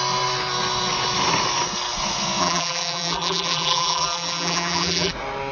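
Small electric motor and gears of a radio-controlled Tamiya CC-01 Jeep, whining steadily under load with a dense hiss on top. The hiss cuts off suddenly about five seconds in while the whine carries on.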